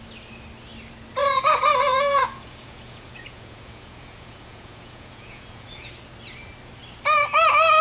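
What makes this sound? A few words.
rooster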